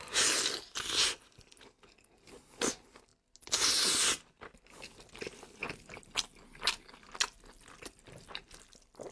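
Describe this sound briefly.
Close-miked eating: wet chewing and smacking on a sauce-glazed wing.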